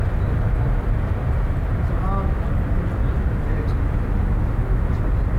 Platz der Deutschen Einheit, Hamm, Germany - in front of city library closed doors
lingering in front of the city library entrance, locked doors, usually it would be busy in and out here this time...
Nordrhein-Westfalen, Deutschland, 1 April 2020, 17:15